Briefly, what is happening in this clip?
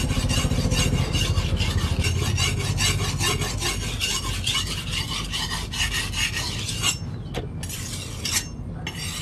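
Hand-forged steel cleaver blade being sharpened by hand on a wet whetstone: rapid back-and-forth strokes of steel grating on stone.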